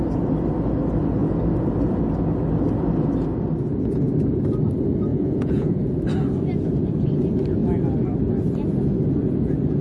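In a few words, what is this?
airplane cabin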